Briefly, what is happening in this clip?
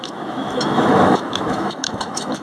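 Metal spoon stirring and mashing apple puree in a stainless steel bowl: irregular sharp clinks of the spoon against the steel.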